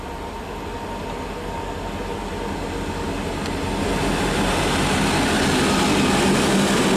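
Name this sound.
freight train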